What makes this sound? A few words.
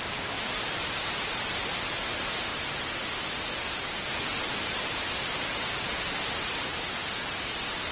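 EAS tones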